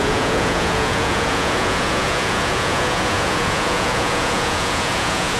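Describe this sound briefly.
Unlimited-class multi-engine pulling tractor running at full power, loud and steady, as it drags the weight-transfer sled down the track.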